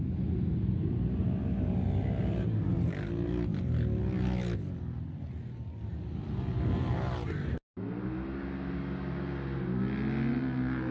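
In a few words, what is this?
ATV engine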